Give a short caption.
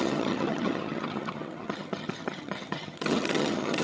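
Fireworks display.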